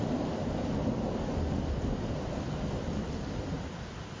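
Thunder rumbling low and continuously, with a fainter hiss of rain; the rumble fades away near the end.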